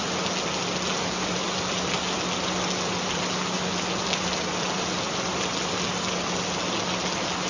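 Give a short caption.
Steady rain-drop noise with a constant low tone held underneath. The tone is the track's added healing frequency.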